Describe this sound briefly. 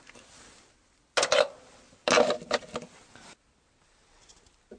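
Plastic oil canister and a cut-bottle funnel being handled.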